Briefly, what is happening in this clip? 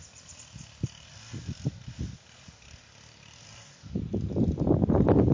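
A car passing close by.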